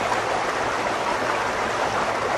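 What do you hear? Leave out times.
Steady, even rushing noise like a brook running.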